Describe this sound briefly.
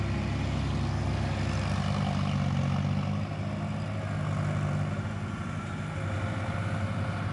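Tractor diesel engine running steadily under load as it pulls a reversible plough through the ground.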